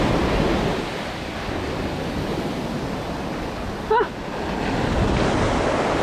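Surf washing on the shore, swelling and easing, with wind on the microphone. About three and a half seconds in, a single brief high squeak stands out.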